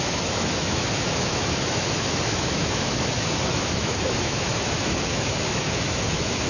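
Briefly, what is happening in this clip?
Dhuandhar Falls on the Narmada River: a large waterfall plunging over rock into churning rapids, a steady heavy rush of water.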